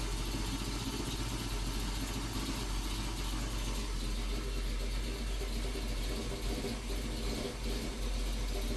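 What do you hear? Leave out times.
Pickup truck's V8 engine idling steadily soon after being started, having sat for about a month.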